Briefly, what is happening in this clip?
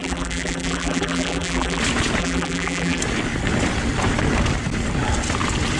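Giant Trance mountain bike being ridden over a wet, waterlogged trail: a steady rush of tyre and wind noise, with frequent small clicks and rattles from the bike.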